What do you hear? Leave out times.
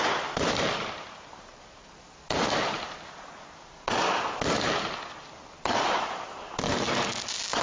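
Consumer fireworks finale cake firing.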